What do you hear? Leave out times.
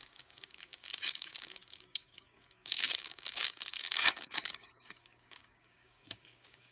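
Wrapping of a Panini Prizm trading-card blaster box being torn open and crinkled, and its foil card packs rustling as they are handled.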